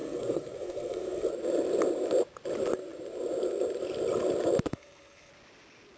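Muffled underwater churning and bubbling from swimmers kicking nearby, as heard by a camera underwater, with a few scattered clicks. It cuts off abruptly about four and a half seconds in, leaving only a low hiss.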